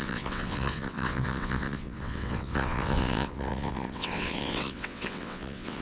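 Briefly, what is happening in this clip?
Black-and-white stray cat purring steadily while being stroked.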